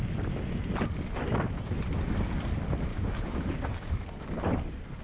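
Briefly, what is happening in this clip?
Wind buffeting the microphone of a mountain bike's handlebar camera on a fast dirt-trail descent, over the tyres rolling on dirt and stones.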